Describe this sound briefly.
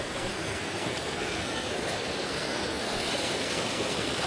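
Mountain stream water rushing, a loud, steady noise without a break.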